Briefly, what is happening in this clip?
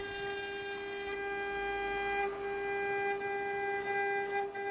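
AKM3015 CNC router's spindle running with a steady high whine while its bit carves a wooden cylinder turning on the rotary axis.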